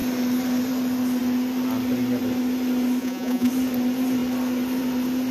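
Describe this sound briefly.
Electric blender running steadily at high speed, blending guava juice.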